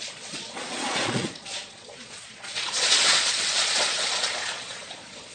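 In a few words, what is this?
water splashing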